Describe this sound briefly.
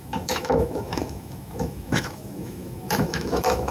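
Lego plastic bricks being handled and pressed together: scattered sharp clicks and snaps as pieces seat.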